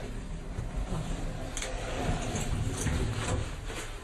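Inside a hotel elevator cabin during the ride: a faint low hum with a few soft clicks.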